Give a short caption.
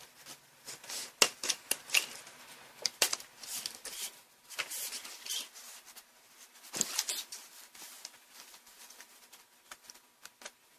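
Plastic latches of an LCD panel's black border frame clicking and snapping as they are prised loose by hand, with scraping and rustling of plastic against the metal frame in between; a few sharper snaps stand out.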